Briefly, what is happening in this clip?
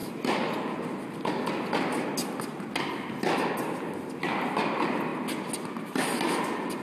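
Tennis rally.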